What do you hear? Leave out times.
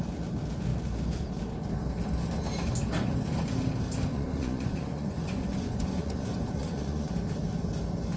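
Steady low rumble of a handysize cargo ship underway in a rough sea: the ship's engine drone mixed with wind and rushing waves, with a few faint clicks.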